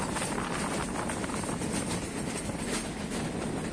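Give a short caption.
Meter-gauge passenger train running, its wheels clicking steadily over the rail joints under a constant rumble.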